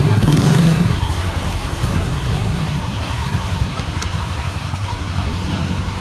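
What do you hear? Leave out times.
Four-wheel-drive car's engine running with a fast, low pulsing.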